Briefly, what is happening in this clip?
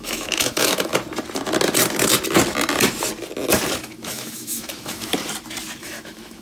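Hands picking, scratching and tearing at glued packaging on a new GoPro Hero6 Black box, an irregular run of clicks, scrapes and tearing as the seal resists being pulled off.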